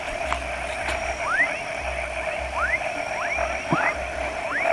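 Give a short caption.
A night chorus of frogs calling.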